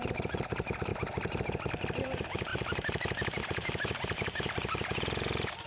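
Airsoft electric rifles firing on full auto: a rapid, steady clatter of shots with a brief break near the end.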